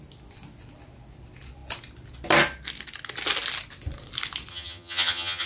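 Small plastic toy packet being cut with scissors and pulled open: one sharp snap about two and a half seconds in, then on-and-off crinkling and tearing of the plastic.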